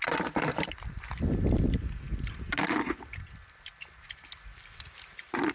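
Oyster shells clacking against each other and against a plastic bucket as they are dropped in, in three short bursts of knocks, with a low rumble about a second in.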